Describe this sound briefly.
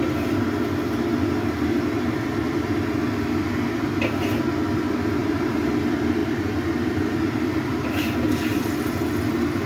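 A steady mechanical hum with a few faint clicks of the spatula against the ceramic plate as the braised stuffed tofu is slid onto it.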